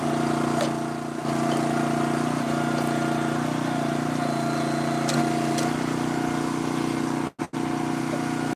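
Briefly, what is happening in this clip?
The small engine of a hydraulic log splitter runs steadily while the wedge splits oak into chunks.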